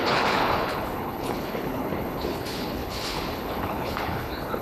River Spree, Kreuzberg, Berlin, Germany - NYE / Sylvester Celebrations Jan 1st 2017
Tens of thousands of people on the banks of the river Spree letting off fireworks to celebrate New Years Eve / Day. VERY loud / intense - a lot of fireworks!
Binaural recording direct to a Zoom HN4.
Some level adjustment and EQ made in Logic Studio.
1 January 2017